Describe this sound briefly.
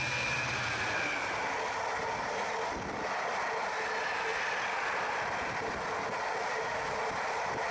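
Class 66 diesel freight locomotive running past.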